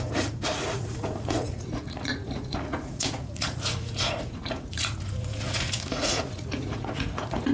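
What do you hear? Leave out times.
Close-miked eating of a large chocolate-covered choux cream puff: the crisp shell crunches and crackles on the bites, with soft wet chewing of the custard filling and melted Nutella and many small mouth clicks.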